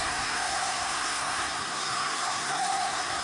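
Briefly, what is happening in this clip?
Handheld electric paint spray gun running with a steady whine and hiss as it sprays paint.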